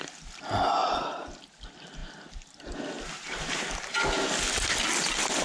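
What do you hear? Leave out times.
Mountain bike with fat tyres rolling over a muddy, leaf-covered forest trail: the tyres crackle over leaves and ground.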